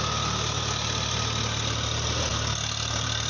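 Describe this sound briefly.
Swaraj 855 FE tractor's three-cylinder diesel engine running steadily under load while it pulls a rotavator through wet mud.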